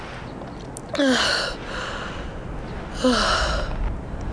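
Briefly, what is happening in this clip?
A young woman weeping quietly: breathy sighs and gasps broken by short, high whimpering cries.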